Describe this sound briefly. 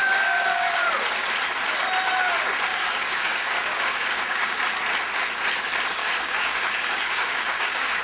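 Large crowd applauding steadily.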